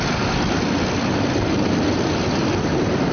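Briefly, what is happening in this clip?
SUV driving fast on a dirt road: steady rumble of tyres on the gravel track and engine, with wind rushing over the microphone.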